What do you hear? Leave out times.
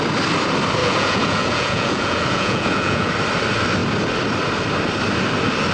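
Jet engines of an Etihad Airways Boeing 777 on final approach to land, a steady even jet noise that hardly changes over the whole stretch.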